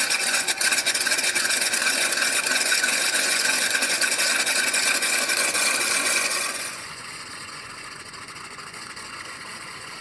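A model plane's onboard scale sound system playing a simulated radial engine start-up and idle through its speaker, a loud, raspy, rough-running sound. About 6.5 seconds in it drops suddenly to a quieter, steadier engine sound.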